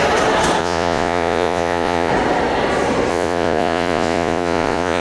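Steady rumbling background noise of a large indoor arena, with faint, indistinct voices in it.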